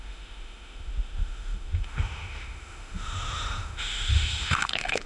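Sea water sloshing and lapping against the camera's waterproof housing at the surface, with a low rumble. About four seconds in, louder splashing and gurgling as the camera goes under the water.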